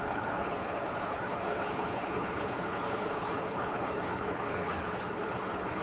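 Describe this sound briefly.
Sharp VH3 milling machine running with its main motor on and its table power feed engaged: a steady mechanical hum with several held tones.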